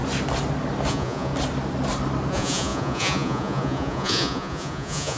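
Soft rustling of bedding and movement, then two sharp clicks about a second apart, a wall light switch being flipped, over a low steady hum that stops about four and a half seconds in.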